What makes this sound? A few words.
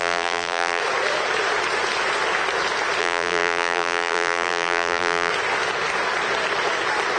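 applause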